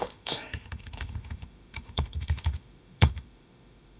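Computer keyboard typing: a run of quick key presses, with one louder keystroke a little over three seconds in.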